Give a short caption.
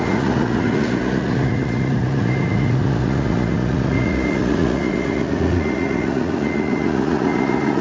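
Model RC DX2 bulldozer's sound unit playing a steady diesel engine note as it pushes dirt.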